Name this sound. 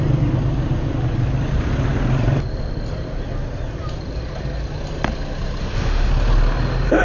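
motorcycle engine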